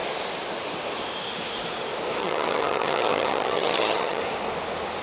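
Freight train of container wagons rolling past with a steady rumble of wheels on rail, swelling louder about three seconds in. Two short bursts of high hiss come over it near the four-second mark.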